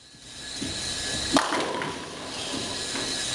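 Bowling ball rolling down the lane and crashing into the pins about a second in, followed by pins clattering and the rumble of the pinsetter as its sweep comes down.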